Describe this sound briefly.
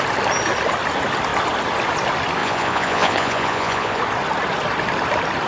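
Shallow mountain river flowing over a rocky riffle: a steady, even rushing of water.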